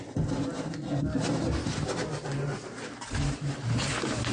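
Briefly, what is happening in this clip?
Irregular handling noises: rustling and light knocks as hands move around the truck's open door shell and its loose plastic moisture barrier.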